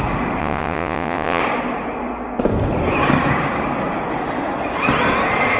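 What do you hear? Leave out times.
Radio-controlled monster truck running on a concrete floor: its motor and tyres whine and scrub, with repeated sharp thumps and clatters as it lands jumps off ramps and tumbles. Voices are heard behind it.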